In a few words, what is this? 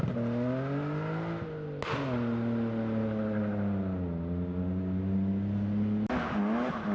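car engine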